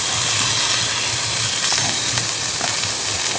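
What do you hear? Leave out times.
Chopped bacon sizzling in a skillet on top of a wood stove.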